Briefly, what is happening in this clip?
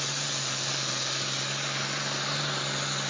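Turbocharged International Harvester tractor diesel running flat out under full load, pulling a sled.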